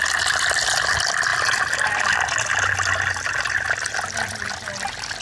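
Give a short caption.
Water trickling and splashing down a tiered redwood garden fountain, over stacked redwood rounds and stones into a bubbling pool.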